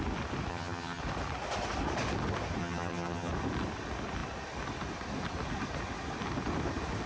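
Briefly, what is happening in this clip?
Express train running at speed, heard from on board: a steady, loud rush of wheel, track and wind noise.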